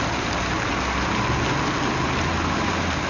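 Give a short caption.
Fountain jets splashing into their basin in a steady hiss, with a low rumble coming and going underneath.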